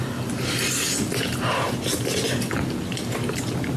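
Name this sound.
eating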